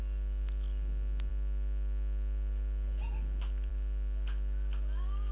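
Steady electrical mains hum, a low buzz with many overtones, with a few faint light clicks as a circuit board is handled. A faint wavering cry comes in near the end.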